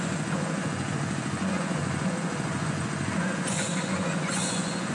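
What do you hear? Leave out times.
Dense, rapid drumming accompanying a Tharu Sakhiya stage dance.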